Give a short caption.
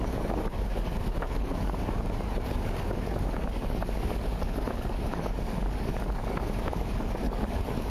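Steady road and wind noise inside a car cruising at highway speed.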